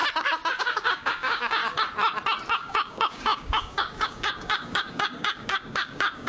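Men laughing hard and without a break, a fast even run of short 'ha-ha' bursts, about six a second.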